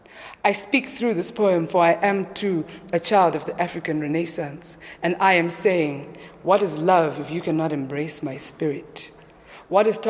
African Collection, NGZ, Harare Gardens, Harare, Zimbabwe - Blackheat sings in the African Collection...
Nancy Mukondyo aka Blackheat DeShanti recites a poem in the African Collection of the National Gallery of Zimbabwe Harare. She walks and dances around the display while reciting…
Blackheat DeShanti is a Harare performance poet often also presenting her work with her band.